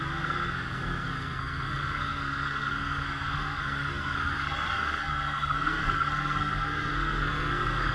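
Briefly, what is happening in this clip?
Polaris snowmobile engine and track running steadily at trail cruising speed, with a steady high whine over a low rumble.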